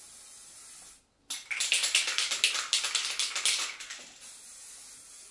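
Aerosol spray paint can spraying: a steady hiss that breaks off briefly about half a second in, then a run of short, rapid spurts before settling back to a steadier hiss.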